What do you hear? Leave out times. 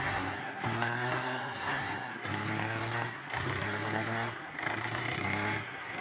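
Mahindra Arjun tractor's diesel engine working hard under a heavy load, pulling two loaded sugarcane trailers hard enough to lift its front wheels.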